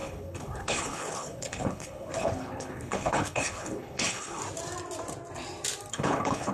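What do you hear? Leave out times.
Spatula stirring and scraping a thick masala with yogurt in a non-stick kadai, with frequent short knocks against the pan.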